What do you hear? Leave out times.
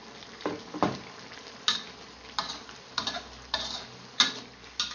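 A metal spatula scrapes and knocks against a steel wok as catfish and Thai eggplant are stir-fried in a wet, spicy sauce, over a light frying sizzle.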